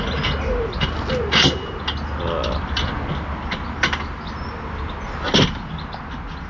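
Aluminium tubes of a homemade mast-raising A-frame knocking and clinking together as they are handled with the eye bolt through them. The loudest clank comes near the end, with lighter knocks before it. A pigeon coos in the background early on.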